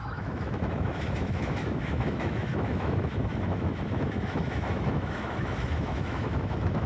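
Subak Raftar passenger train running at speed, heard from an open window: a steady wheel-and-rail rumble with wind buffeting the microphone.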